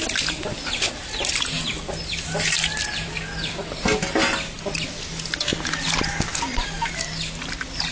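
Chickens clucking in short calls, with a few sharp knocks in between.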